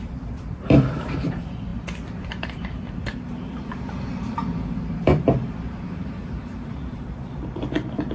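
Plastic toner bottle and its screw cap handled on a desk: a sharp knock about a second in, a double knock around five seconds, and small clicks and taps between.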